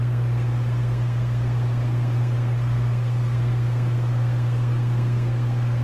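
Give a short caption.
A steady low hum with an even hiss over it, unchanging throughout.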